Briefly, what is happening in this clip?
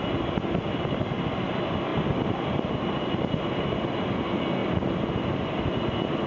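Jet airliner engine noise, loud and steady.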